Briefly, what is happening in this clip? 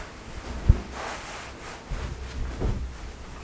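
Towel rubbing and patting on wet skin while drying off after a shower.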